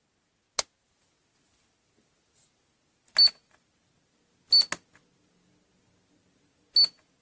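Keypad buttons on a 1983 Sanyo AD400 landline phone being pressed one at a time, each press giving a short high beep with a click. There is a single click about half a second in, then four beeps, the last two close together.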